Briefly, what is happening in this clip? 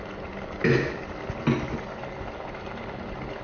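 Eggplant and tomato stew simmering in a steel pot, a steady low bubbling, broken by five or six sharp knocks.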